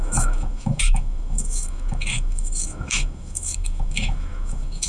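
Scissors snipping through the thin aluminium of a used Nespresso coffee capsule: a run of faint clicks and crinkles as the foil-thin metal is cut, with one sharper snip about three seconds in.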